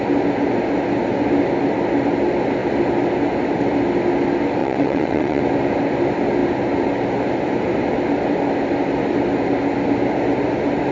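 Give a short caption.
Steady low droning noise with a constant hum, unchanging throughout.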